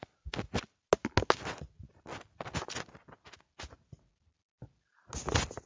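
Scattered light clicks, knocks and rustles of handling as a phone camera is moved about and a roll of electrical tape is picked up, with a longer rustling scrape about five seconds in.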